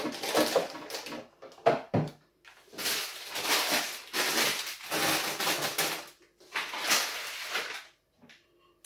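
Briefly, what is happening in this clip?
Plastic fridge storage containers and food packets handled and set onto glass fridge shelves: scattered knocks and clicks, with several longer stretches of rustling.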